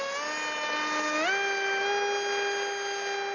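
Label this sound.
model plane motor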